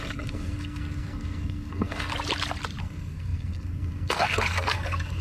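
Shallow river water splashing as a released smallmouth bass thrashes at the surface and swims off, in brief sloshing bursts about two and four seconds in, over a steady low hum.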